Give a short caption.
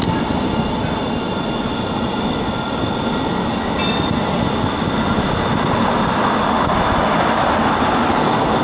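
Steady rumble of passing vehicles.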